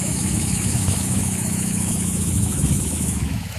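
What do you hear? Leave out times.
Small boat's motor running steadily at low speed, with water trickling along the hull.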